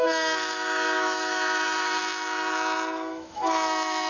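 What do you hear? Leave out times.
Diesel locomotive air horn, a chord of several steady tones, sounding a grade-crossing warning.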